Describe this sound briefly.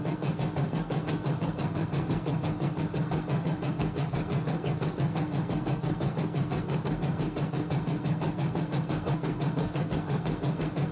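CNY E960 computerised embroidery machine stitching a design. The needle bar runs at a fast, steady rate, giving a rapid, even tapping rhythm over the motor's running sound.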